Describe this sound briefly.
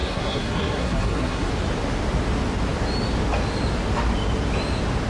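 Steady rushing background noise, with several short high bird chirps scattered through it and a few faint clicks.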